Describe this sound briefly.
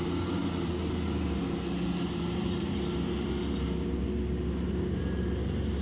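Large mining haul truck's diesel engine running under load, a steady heavy engine note that shifts slightly in pitch now and then.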